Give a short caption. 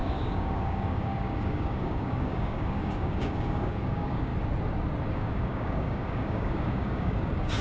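Keihan 8000 series electric train running along the line, heard from the front car: a steady low rumble of wheels on rail, with a few sharp clicks along the way.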